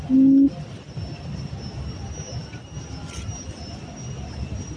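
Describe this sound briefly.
A decoy quail in a leaf-covered trap calls with low, hollow hoots.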